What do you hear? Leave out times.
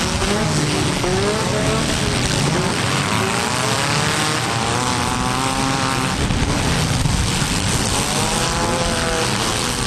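Several compact-car engines of a mini-car demolition derby heat revving hard over and over, their pitch climbing and falling again and again.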